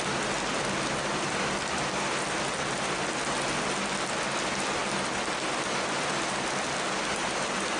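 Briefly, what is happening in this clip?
Heavy rain falling steadily in a dense, even hiss.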